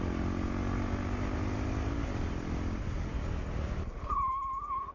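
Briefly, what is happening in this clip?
Honda Grom's single-cylinder four-stroke engine running steadily while the bike cruises, its pitch shifting a little with the throttle.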